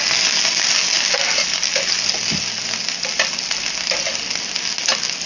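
Chopped garlic sizzling in hot oil in a nonstick frying pan, stirred with a metal spoon: a steady high hiss with scattered sharp ticks from the spoon and spatter.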